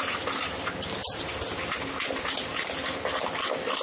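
Metal spoon stirring a dry seasoning mix in a plastic bowl: a quick, irregular run of faint scrapes and clicks against the bowl.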